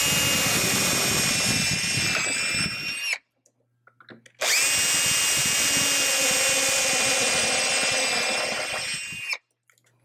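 Cordless drill boring two holes through a plastic saw adapter plate, in two steady runs of a few seconds each with a short pause between. The second run starts with a rising whine as the motor spins up. A few light clicks follow near the end.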